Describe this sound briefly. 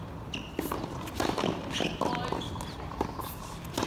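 Tennis play on a hard court: sharp racket strikes on the ball, bounces and shoe steps.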